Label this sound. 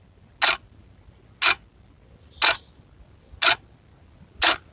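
clock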